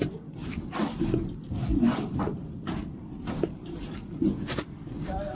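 Footsteps crunching on a gritted, snow-dusted sidewalk as several people walk, about two steps a second, with faint voices near the end.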